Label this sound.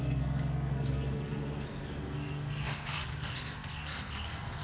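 hum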